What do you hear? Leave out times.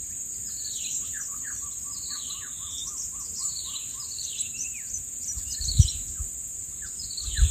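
Shrike chicks in the nest giving short, high, downward-slurred begging calls over and over, over a steady high insect drone.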